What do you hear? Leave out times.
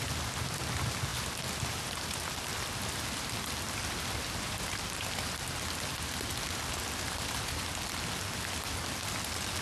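Gentle rain falling steadily: a continuous even hiss with many scattered, sharper drop taps. A soft low rumble runs underneath and swells at times.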